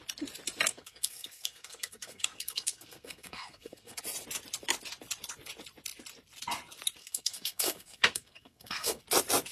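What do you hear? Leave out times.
Close-miked eating: noodles slurped and bamboo shoots peeled, bitten and chewed, an irregular run of small wet clicks and smacks.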